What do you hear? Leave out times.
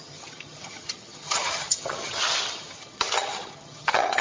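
A sheet of celluloid being handled on a workbench: light clicks and taps.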